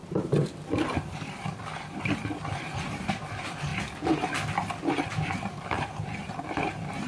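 Metal spoon stirring jello mix in a cup: faint, irregular clinks and taps against the sides, with a few louder knocks near the start and again near the end.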